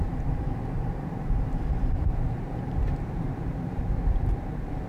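Low, steady rumble of background noise without speech.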